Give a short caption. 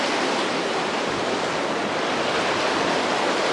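Surf and waves washing steadily in rough water.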